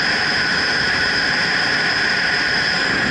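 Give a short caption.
Loud, steady wind rushing over a helmet-mounted camera's microphone on a moving motorcycle.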